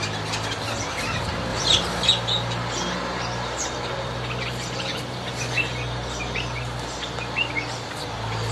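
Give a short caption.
Small birds chirping on and off.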